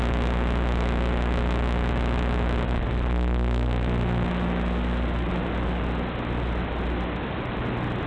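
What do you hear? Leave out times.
5-inch FPV racing quadcopter in flight.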